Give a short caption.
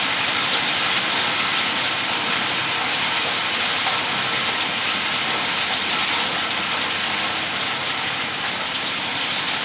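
Areca nut dehusking machine running steadily, its small belt-driven engine and beater rattling as young oven-dried areca nuts are stripped of their husks.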